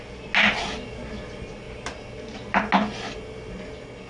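Kitchen knife cutting through a hotdog and knocking down onto a wooden cutting board: one sharp knock about half a second in that fades over about a second, a faint tick near two seconds, then two quick knocks just before the three-second mark.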